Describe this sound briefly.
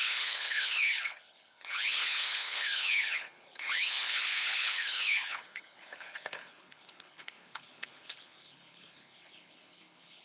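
DeWalt DCS578 60V FlexVolt brushless circular saw cutting thin tree branches in ten short bursts. Each time the motor whine climbs as it spins up and drops quickly as the electric brake stops the blade.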